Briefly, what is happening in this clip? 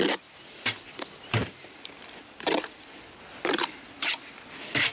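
Blocklaying trowel work: a steel trowel scraping mortar and knocking concrete blocks down into their bed, an irregular string of sharp taps and scrapes.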